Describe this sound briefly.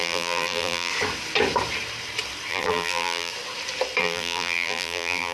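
Chicken pieces and ginger-garlic paste sizzling in hot ghee in a large pot while a wooden spatula stirs and turns them, knocking against the pot.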